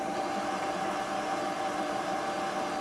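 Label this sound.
milling machine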